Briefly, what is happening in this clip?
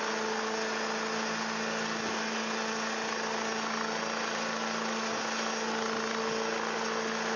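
Helitrike microlight helicopter's engine running with its contra-rotating rotors turning.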